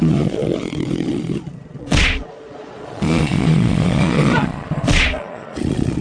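Small motorcycle engine running, broken twice by a sharp whack, the two about three seconds apart.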